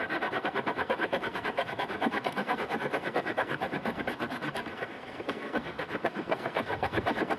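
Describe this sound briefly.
The sawback spine of an Aitor Oso Blanco knife sawing through a branch.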